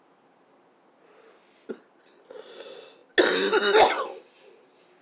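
A woman coughing while smoking a cigarette. A breathy intake is followed about three and a half seconds in by one loud cough lasting about a second. There is a sharp click shortly before it and another near the end.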